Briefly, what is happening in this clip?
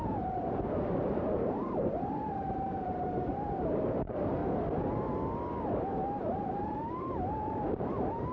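Brushless motors of a small FPV quadcopter whining, the pitch sweeping up and down quickly and unevenly with the throttle, over a constant rush of propeller and air noise.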